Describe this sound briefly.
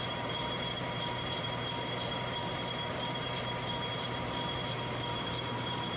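CNC boring machine cutting the steel bearing bores of a jaw crusher frame: a steady machine hum with two high, steady whining tones.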